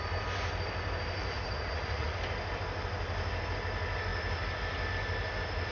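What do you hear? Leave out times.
Two Canadian Pacific diesel locomotives passing with an intermodal freight train.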